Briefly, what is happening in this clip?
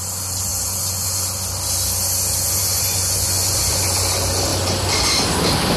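Freight train of sliding-wall boxcars rolling past close by.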